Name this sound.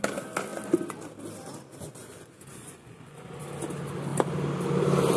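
shovel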